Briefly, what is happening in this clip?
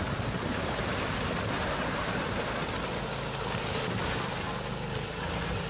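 Engine of a tracked motorized concrete buggy running steadily while it dumps concrete into a footer trench.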